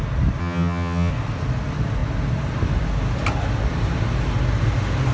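Steady low background rumble, with one sharp click about three seconds in.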